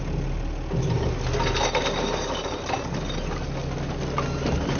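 Garbage truck engine running steadily, heard from inside the hopper of a Heil Rapid Rail automated side-loader, with scattered rattles and knocks from the hopper and its recycling load.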